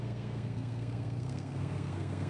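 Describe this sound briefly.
Hot rod and classic car engines running as the cars roll slowly past, a low steady engine note.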